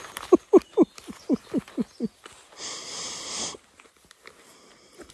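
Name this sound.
puppy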